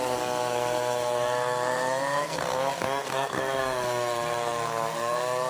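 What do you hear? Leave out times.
Petrol chainsaws, one of them a Stihl MS381, running loud and continuously, their engine pitch rising and falling as the chains load and unload in the wood of a large log.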